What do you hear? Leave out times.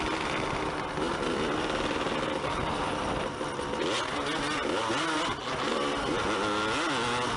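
Agrale 27.5's 190 cc two-stroke single-cylinder engine under way, its pitch rising and falling repeatedly as the throttle opens and closes through the gears, over wind and road noise.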